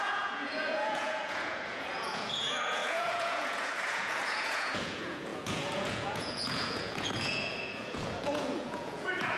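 Live basketball game sound in a gym: the ball bouncing on the hardwood floor, short high sneaker squeaks, and players and spectators calling out, all echoing in the hall.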